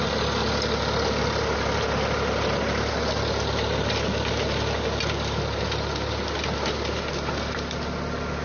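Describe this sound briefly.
Sonalika DI 47 RX tractor's diesel engine running steadily under load while driving a 6-foot rotavator through dry, cloddy soil.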